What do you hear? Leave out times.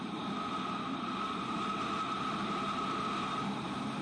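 Four-cylinder Suzuki J20A car engine of a racing lawn tractor running steadily at cruising speed, heard from on board with wind rush.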